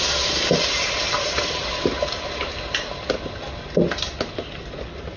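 Congealed bone broth glugging out of a carton into a Dutch oven, in about six soft, irregular plops over a faint pouring hiss that dies away about halfway through.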